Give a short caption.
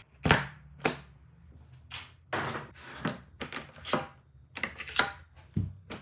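A run of sharp, irregular plastic clicks and knocks as a Worx Pegasus folding work table is unfolded and locked open.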